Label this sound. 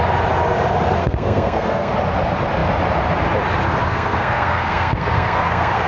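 fireworks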